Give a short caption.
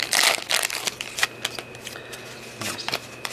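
Foil wrapper of a Pokémon trading-card booster pack crinkling and tearing as it is opened and the cards are pulled out.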